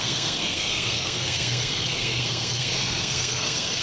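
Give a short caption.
Swiftlets twittering: a dense, steady high-pitched chirping chatter, with a low hum underneath.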